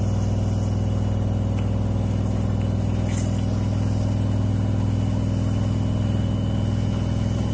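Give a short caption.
LG FV309N front-loading washing machine running mid-cycle.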